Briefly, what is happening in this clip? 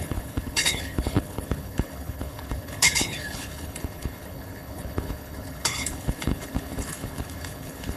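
Metal spatula scraping and clinking against a stainless steel frying pan as an egg-wrapped slice of bread is turned over, with four sharp ringing clinks spread through it. Egg and bread sizzle in the oil underneath.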